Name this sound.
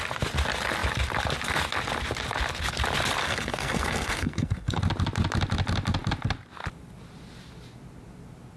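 paper bag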